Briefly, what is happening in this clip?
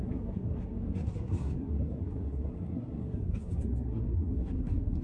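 Paper fry carton rustling and crinkling as hands pick through the fries, over a steady low rumble.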